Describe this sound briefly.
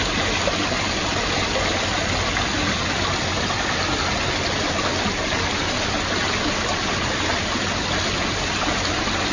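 Water pouring down the tiers of an artificial rock waterfall and splashing into its pond: a steady splashing rush.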